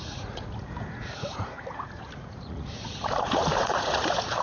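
Water splashing and sloshing close by, starting about three seconds in after a quieter stretch: a hooked sea trout thrashing at the surface as it is brought in.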